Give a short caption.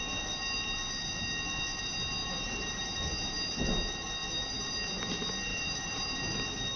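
Division bells ringing steadily, summoning councillors to vote in a division, under low chatter and movement of people in the chamber.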